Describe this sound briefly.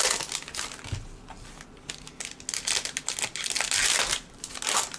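Foil trading-card pack wrappers crinkling and rustling in gloved hands as packs are handled and cards sorted, in irregular bursts, with a few soft knocks in between.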